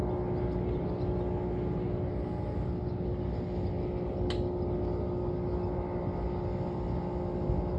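Motorboat engine droning steadily out on the lake, a low hum with a steady pitch. A single sharp click about four and a half seconds in.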